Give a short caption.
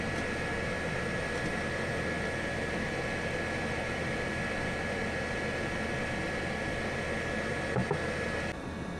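Divasto 3.0 diesel parking heater running, its fan blowing warm air as a steady hum with a few fixed tones.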